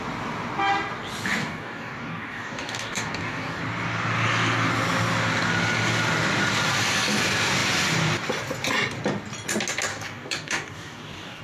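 A motor vehicle engine runs close by, getting louder midway and dying away about eight seconds in. It is followed by a run of sharp metallic clicks and knocks from a socket wrench and extension bar working on the engine's cylinder head bolts.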